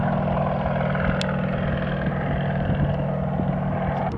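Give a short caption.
Yak-50's nine-cylinder M-14P radial engine running at low power on the runway.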